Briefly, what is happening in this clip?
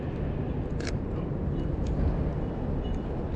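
Steady low rumble of city street traffic.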